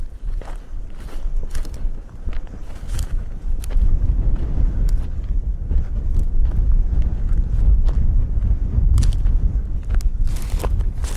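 Footsteps over loose stones and dry, grassy ground, uneven and irregular, with scattered sharp scuffs and clicks over a steady low rumble.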